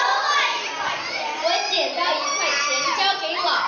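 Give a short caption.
Several children's voices talking over one another in lively chatter.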